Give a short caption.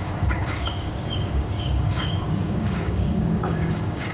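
A person eating up close, chewing a mouthful of rice and fish with wet clicks and lip smacks.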